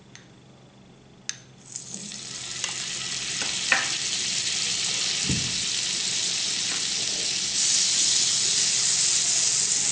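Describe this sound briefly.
Butter melting and sizzling on a hot nonstick tawa.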